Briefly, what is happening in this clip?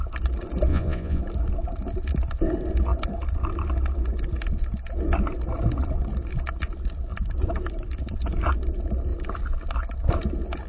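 Water sloshing and gurgling over a steady low rumble.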